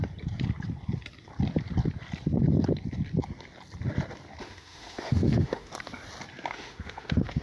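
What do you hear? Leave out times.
Dogs gnawing and crunching raw wild boar bones.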